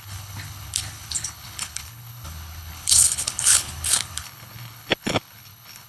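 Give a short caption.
Fresh banana leaves crackling and rustling as they are handled and folded, in scattered sharp clicks.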